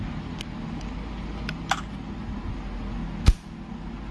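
Small clicks of a screwdriver and parts on the mechanism of an opened moulded-case circuit breaker, then one sharp, loud snap about three and a half seconds in, over a steady low hum.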